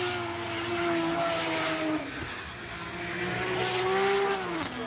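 Drift cars' engines held at high revs while sliding through a corner. The pitch holds, dips about two seconds in, climbs again and drops near the end.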